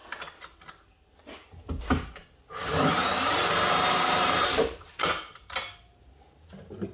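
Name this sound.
power drill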